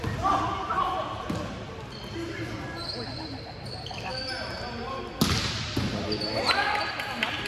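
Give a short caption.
Indoor volleyball play in an echoing sports hall.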